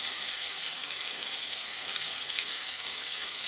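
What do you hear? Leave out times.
Bitter gourd pieces frying in hot oil in a metal wok, a steady sizzle.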